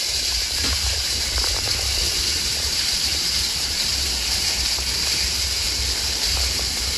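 Battery-powered light-up spinner toy running after its button is pressed: a faint, steady, even whirr from its small motor.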